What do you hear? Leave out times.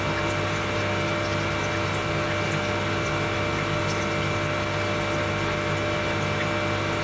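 Steady hum and thin high whine of an induction cooktop running under a pan, over a soft sizzle of sweet potato chunks frying in oil.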